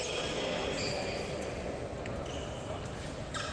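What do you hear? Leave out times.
Badminton play in a large sports hall: a few sharp racket hits on a shuttlecock and short shoe squeaks on the court floor, over the steady din of the hall.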